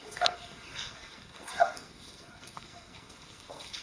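A xoloitzcuintli (Mexican hairless dog) giving two short, sharp barks about a second and a half apart.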